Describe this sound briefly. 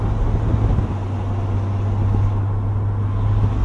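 A car driving, heard from inside the cabin: a steady low engine and road drone, with a couple of short bumps.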